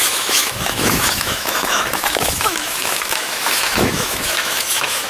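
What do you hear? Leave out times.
Ice hockey skates scraping and carving on the ice, with many sharp clacks and knocks of sticks and puck.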